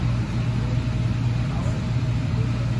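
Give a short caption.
Interior ride noise of a 2006 AnsaldoBreda P2550 light rail car in motion: a steady low hum over even rolling noise.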